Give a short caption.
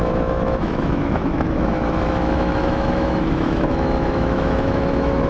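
Sportbike engine heard from on board while riding.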